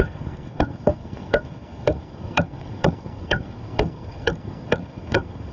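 Stakes being hammered into the ground: sharp, evenly spaced blows about two a second, thirteen strikes in all.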